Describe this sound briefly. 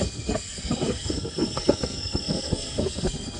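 Electric fishing reels whining as they wind line, the pitch slowly rising and falling, over wind and small knocks and clatter on the boat deck.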